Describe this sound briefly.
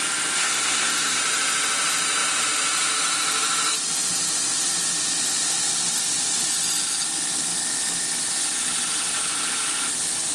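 Belt grinder running full speed with a worn 36-grit belt, grinding the tang of an 80CrV2 steel knife blade: a steady hiss and whine of steel on abrasive belt. Its tone changes abruptly a few times as the pressure shifts.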